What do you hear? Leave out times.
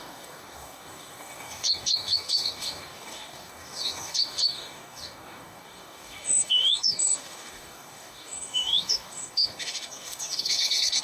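Songbirds singing.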